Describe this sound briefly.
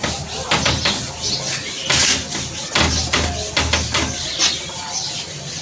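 Marker writing being wiped off a whiteboard by hand.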